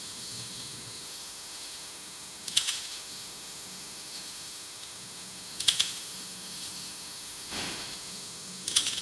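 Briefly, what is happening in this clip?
Battery-powered Takara Tomy ZW01 Wild Liger toy running on its motor: a steady gearbox whine.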